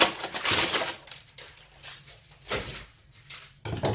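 Silicone-coated parchment baking paper rustling and crinkling as it is cut with scissors and pressed into a baking pan. The rustling comes in short bursts in the first second and again near the end, quieter in between.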